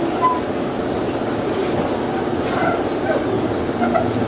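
Sotetsu old 7000 series electric train running, heard inside motor car MoHa 7108 with its Hitachi GTO-VVVF inverter: a steady rumble of wheels and motors as the train gathers speed after a station stop, with a faint high whine.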